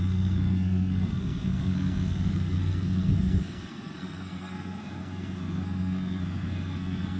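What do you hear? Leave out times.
Kubota M6040SU tractor's diesel engine running steadily under load, pulling a trailer piled with rice sacks over soft paddy ground.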